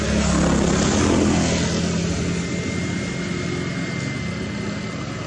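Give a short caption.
A motor vehicle passing close by.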